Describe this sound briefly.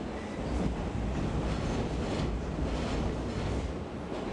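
Long Island Rail Road train moving along the platform.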